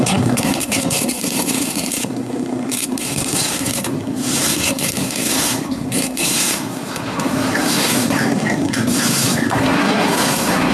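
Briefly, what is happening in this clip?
Stick (arc) welding on a cast truck differential housing, building up the broken bearing seat: an irregular crackling, spitting arc.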